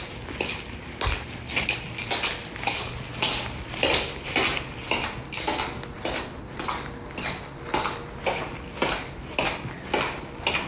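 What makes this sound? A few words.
tap shoes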